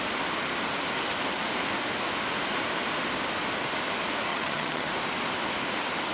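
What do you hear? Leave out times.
Waterfall: a steady, unbroken rush of falling water that holds the same level throughout.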